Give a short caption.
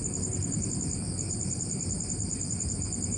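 Crickets chirping in a continuous, rapid, high-pitched trill.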